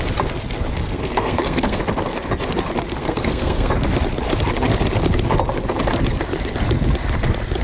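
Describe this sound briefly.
Mountain bike riding down a dry dirt trail: knobby tyres rolling over dirt and the bike rattling over bumps. Wind buffets the microphone throughout.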